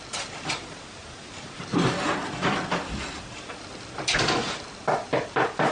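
Kitchen handling sounds: a few scattered knocks and bumps, then a quick run of five sharp knocks near the end.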